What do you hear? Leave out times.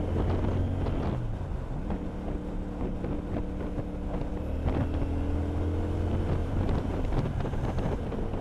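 CFMoto 450CL-C's parallel-twin engine running under way.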